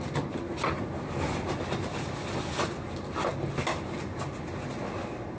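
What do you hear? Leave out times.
Packaging being handled while a new laptop box is opened: soft rustling with scattered light taps and clicks.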